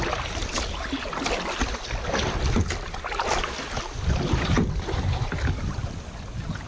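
Wind buffeting the microphone of a camera on a kayak, a steady low rumble, with water sloshing and a few sharp splashes from paddling.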